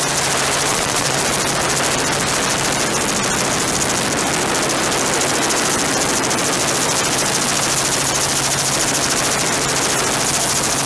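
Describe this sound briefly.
Helicopter in flight heard from on board: a steady rotor and engine drone with a constant low hum under a rushing noise, unchanging in level.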